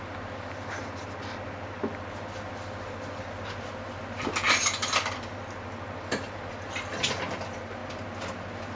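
Clinks and clatter of dishes and utensils in a kitchen: a single click, a louder burst of clatter about halfway through, then a few more clinks. Under them runs a steady low hum.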